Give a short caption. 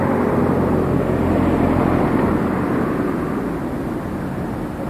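Road traffic going by on the street.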